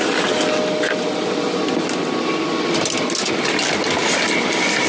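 Scattered light knocks and clicks of bowls and jars being picked up and set down as a table is cleared, over quiet room tone.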